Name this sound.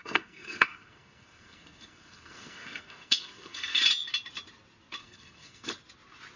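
impact driver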